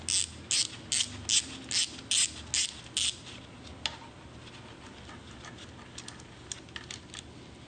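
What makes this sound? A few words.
ratchet wrench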